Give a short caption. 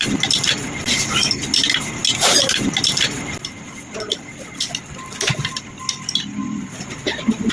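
Steel wall bracket being fitted onto expansion anchor bolts.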